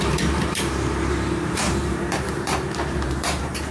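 Light clicks and taps, about half a dozen spread irregularly, from objects and the phone being handled and set down, over a steady low hum.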